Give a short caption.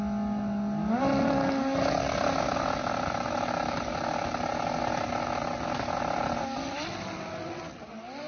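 Drag car's engine on a pass.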